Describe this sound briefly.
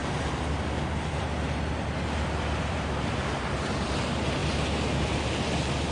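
A car wading through deep floodwater: a steady rushing and splashing of water thrown up beside the wheels, over the low hum of the engine.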